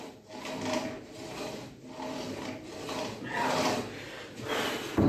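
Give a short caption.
Cable crossover machine's cable running back and forth over its pulleys, about a dozen rubbing whirs in quick succession, each with a faint hum.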